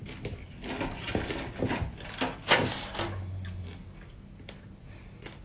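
Crisp cracking and crunching of a small deep-fried crab's shell being broken apart by hand, with a sharp crack about two and a half seconds in.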